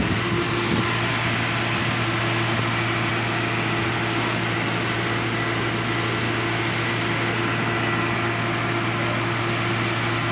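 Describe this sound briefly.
Diesel engines of Astra concrete mixer trucks running steadily while unloading concrete, a loud even drone with a steady higher tone.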